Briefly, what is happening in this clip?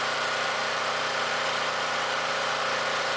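Generator on an electrofishing boat running steadily, powering the shocking gear: a loud, even engine hum with several steady tones.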